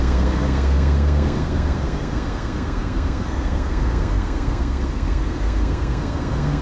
Dešne breg, Maribor, Slovenia - maribor2012 landmark: cona f
June 2012